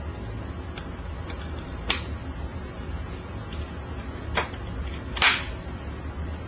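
A hand-held lighter being struck to light candles: a few sharp clicks, the loudest about two seconds in and about five seconds in, over a steady low hum.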